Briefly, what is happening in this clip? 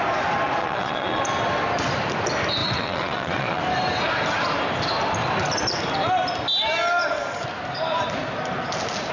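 Hall ambience at a busy multi-court volleyball tournament: a constant din of many voices, with volleyballs being hit and bouncing, heard as frequent sharp smacks.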